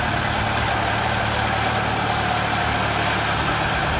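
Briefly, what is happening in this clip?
Allis-Chalmers Model C tractor's four-cylinder gasoline engine running steadily while it drives a belly-mounted mower through the grass.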